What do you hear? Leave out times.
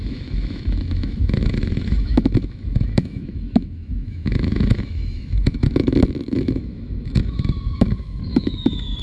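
Fireworks display.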